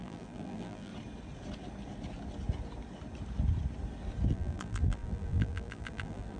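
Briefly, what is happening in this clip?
A plastic spoon stirring dye powder into water in a bowl.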